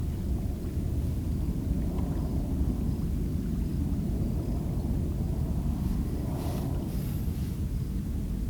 虎頭山, Huxi Township - Aircraft flying through
Aircraft flying through, On the coast
Zoom H2n MS +XY
Huxi Township, Penghu County, Taiwan, 21 October 2014, 16:36